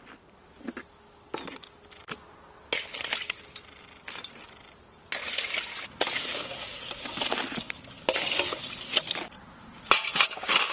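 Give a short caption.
Live crabs clattering and scraping in a metal bowl as they are handled: bursts of dry clicks and scratches of shells and claws on the metal.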